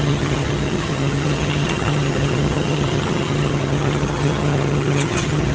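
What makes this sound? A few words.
background rumble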